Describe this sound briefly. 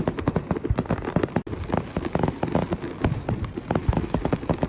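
Fireworks display.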